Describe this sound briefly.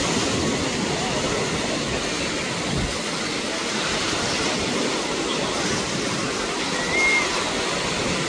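Steady wash of choppy sea water and surf, with faint distant voices.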